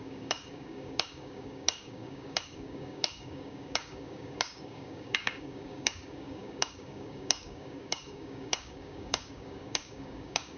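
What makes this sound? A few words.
hammer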